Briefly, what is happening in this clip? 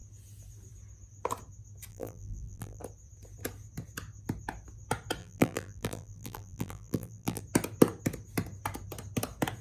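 Clear slime mixed with makeup being kneaded and squeezed by hand, giving rapid wet clicks and pops in dense clusters.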